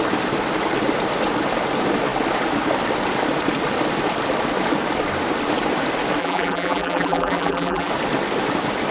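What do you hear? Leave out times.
Creek water flowing steadily and trickling over fallen branches, an even rush of running water with no breaks.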